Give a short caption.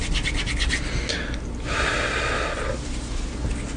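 Bare hands making sounds close to a microphone.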